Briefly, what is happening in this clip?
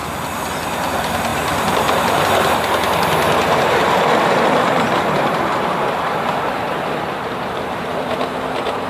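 A 7¼-inch gauge miniature steam train running on the track.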